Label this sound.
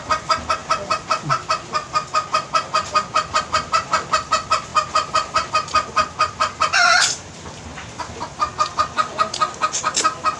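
chicken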